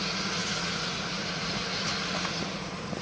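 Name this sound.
vehicle engine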